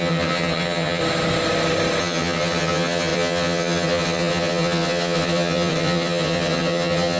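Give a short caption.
Spindle motor of a mini five-axis CNC machine running steadily while its small bit carves a wooden test blank held upright in a chuck.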